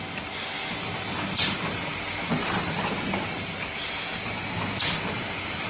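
Albert cylinder die cutter running, a steady mechanical clatter with short hisses, sharp clicks and low thuds repeating about every three and a half seconds as it cycles.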